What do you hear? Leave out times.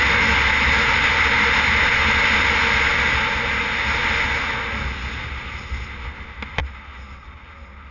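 Wind rushing over a helmet-mounted microphone, with the Suzuki V-Strom 650's V-twin engine running at speed.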